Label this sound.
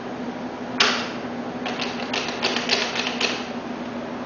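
dog wheelchair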